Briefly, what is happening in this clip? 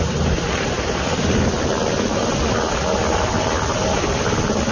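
UH-60M Black Hawk helicopter hovering close by, its main rotor and turbines running loud and steady, with the low end surging and dropping unevenly throughout.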